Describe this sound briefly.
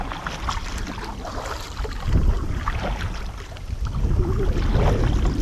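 Double-bladed kayak paddle strokes splashing in calm water beside a kayak, with wind rumbling on the microphone.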